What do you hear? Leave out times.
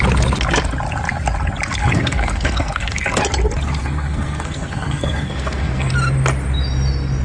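Sour orange juice poured from a glass pitcher through a mesh strainer and funnel into a bottle.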